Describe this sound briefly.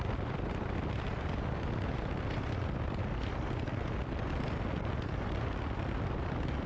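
Daelim Daystar 125 cc V-twin cruiser riding at a steady road speed: the engine running under continuous wind rush over the microphone, with no gear changes or bursts standing out.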